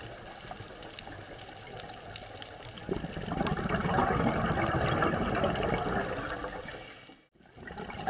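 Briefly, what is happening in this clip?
Underwater sound of a scuba diver's regulator.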